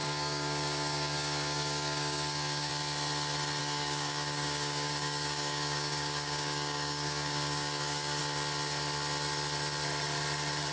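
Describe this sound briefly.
Small electric motor spinning a homemade magnet-and-coil generator, a converted microwave fan, at steady speed. It gives a constant loud hum with a whine of many overtones that does not change in pitch or level.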